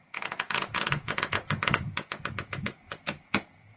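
A stack of printed cards riffled under the thumb, the card edges flicking off one after another in a rapid run of clicks that thins out and spaces apart near the end.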